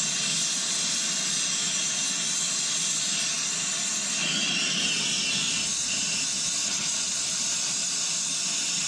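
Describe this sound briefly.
Turbo torch flame burning steadily with a loud hiss while heating a copper pipe joint for silver brazing.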